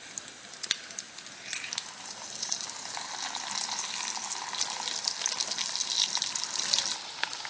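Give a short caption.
Hot oil sizzling and bubbling around a slab of bacon deep-frying in a small steel pan, with scattered crackling pops.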